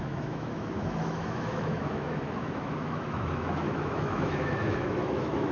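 Road traffic: cars driving past close by, a steady mix of engine and tyre noise that grows a little louder toward the end.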